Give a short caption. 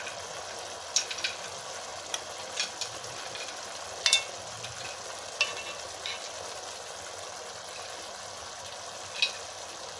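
Potato, rice and broth simmering in a pan with a steady bubbling hiss.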